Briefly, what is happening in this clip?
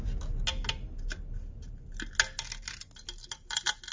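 Scattered light metallic clicks and ticks of steel pliers handling parts on a Honda GX35 four-stroke brushcutter engine.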